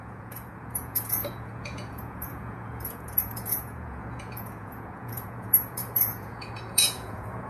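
Scattered faint light ticks and clinks over a steady low hum while cooking oil heats in a nonstick frying pan on the stove.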